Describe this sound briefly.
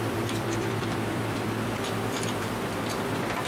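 Scattered metal clinks and knocks as a homemade threaded-rod spring compressor is worked on a Triumph GT6 front coil spring and damper, over a steady low hum.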